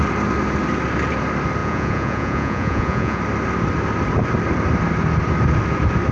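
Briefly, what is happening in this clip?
Motorcycle engine running steadily while riding along, with a steady high whine over the engine note and wind noise.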